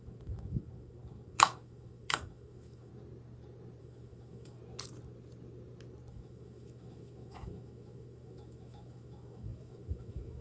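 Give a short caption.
Slime being squeezed, folded and stretched by hand, giving a few sharp clicking pops.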